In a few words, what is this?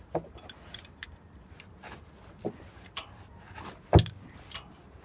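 wrench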